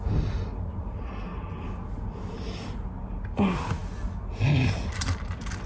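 A person breathing audibly through the nose, with a heavier breath about four and a half seconds in, followed by a few faint light clicks.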